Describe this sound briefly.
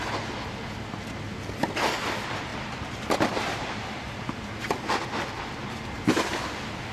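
Tennis serve and rally.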